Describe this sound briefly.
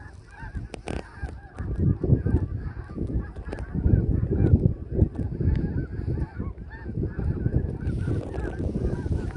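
A large flock of snow geese calling in flight overhead: many birds at once in a continuous, overlapping high-pitched chatter of calls. Gusts of wind noise come and go underneath.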